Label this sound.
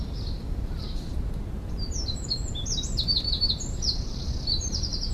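bird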